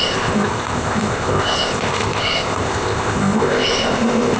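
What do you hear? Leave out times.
Honey bees buzzing over an open hive in a steady, even hum.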